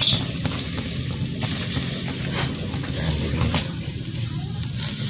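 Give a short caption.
Squid sizzling on a wire grill over charcoal, with a steady hiss and a few sharp ticks.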